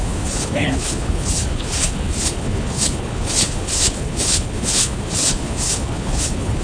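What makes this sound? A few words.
broom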